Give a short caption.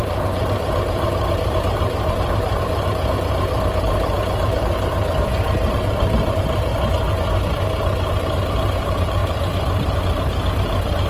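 Heavy truck engine of a hot-rodded 1967 Scania Vabis LS 76 idling.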